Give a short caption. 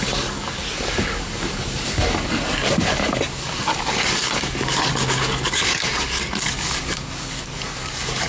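Cardboard sandwich box being handled and opened.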